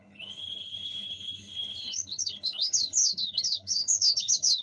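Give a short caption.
Caged pleci dakun white-eye chattering ('ngomel'): three stretches of fast, high, tumbling twitter.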